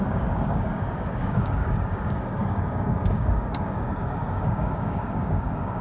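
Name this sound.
vehicle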